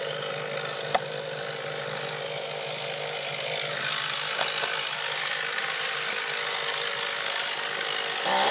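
Two-stroke chainsaw idling steadily, then throttled up near the end with a quick rising whine that settles into a loud, high-revving run as the bar goes into the cut at the base of a silver maple trunk.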